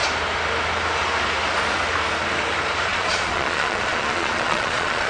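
Loaded truck's engine running steadily as it drives away around a bend, with tyre and road noise and a couple of brief hisses.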